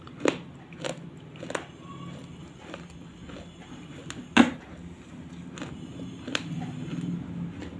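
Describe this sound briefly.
Close-up mouth sounds of a person biting and chewing hard, brittle pieces, with sharp irregular crunches.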